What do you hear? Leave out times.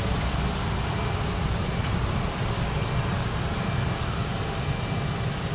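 Steady low rumble of a gas wok burner firing under a large steel wok of broth.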